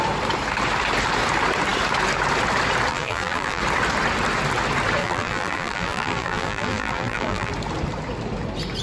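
Large crowd applauding, a dense patter of clapping that gradually dies away over the last couple of seconds.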